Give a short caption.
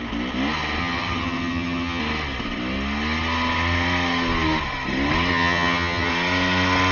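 Hard-enduro motorcycle engine revved in short repeated bursts, the pitch rising and falling over and over as the bike is worked slowly up bare rock.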